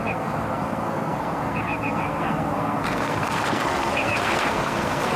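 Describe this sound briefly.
Harbour water ambience: a steady wash with a low hum.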